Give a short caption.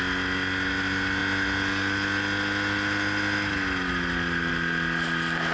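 Aerotrike Safari ultralight trike's engine running steadily at taxi power.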